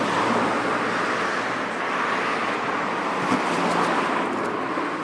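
A car passing on the road: steady tyre and engine noise that swells and then fades away near the end.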